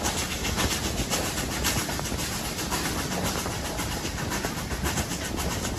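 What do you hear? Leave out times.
Steam-hauled passenger train behind BR Standard Class 5 No. 73082 Camelot running along the line, heard from a carriage: steady, even rumble of wheels on rails.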